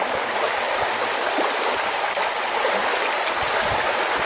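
Mountain river water running over rocks: a steady, even rushing hiss, with one short, sharp click about halfway through.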